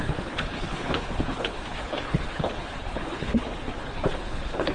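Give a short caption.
Outdoor background noise picked up by a handheld camera: a steady rush and low rumble with many scattered light clicks and knocks.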